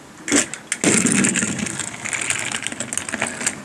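A small toy vehicle set down with a sharp click, then pushed by hand along a cardboard road and over a railway crossing, giving a continuous crackly rattle of small clicks.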